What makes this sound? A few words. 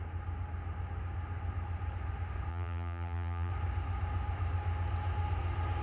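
freight train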